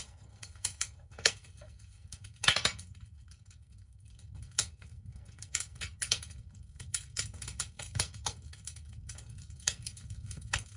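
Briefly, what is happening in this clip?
Wood crackling and popping inside a barrel-style wood stove: irregular sharp pops over a low steady rumble.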